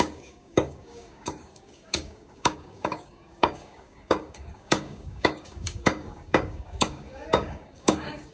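Heavy meat cleaver chopping a whole country chicken through bone into a wooden log chopping block: sharp chops at about two a second, coming quicker about two-thirds of the way through.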